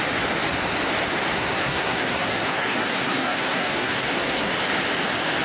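Whitewater rapids of a slalom course channel rushing steadily, a dense, even sound of churning water with no breaks.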